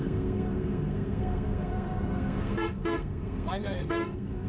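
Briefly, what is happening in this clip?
A vehicle engine drones steadily as it drives at speed, with short horn blasts.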